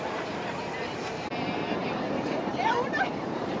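Steady engine and water noise of a boat under way, with people aboard talking over it.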